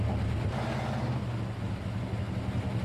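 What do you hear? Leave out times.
1964 Ford F-250 engine held at high revs while the rear tires spin in loose dirt on a board wedged under them, the truck stuck and not moving.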